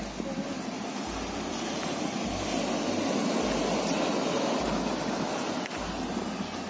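Sea surf washing over a sloping concrete seawall: a steady rushing noise that swells between about two and a half and four and a half seconds in. Underneath it, a low pulse repeats about once a second.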